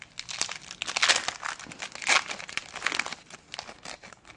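Silver foil trading-card pack crinkling and tearing as it is opened by hand, in dense crackles, loudest a little past a second in and again past two seconds in, then thinning out.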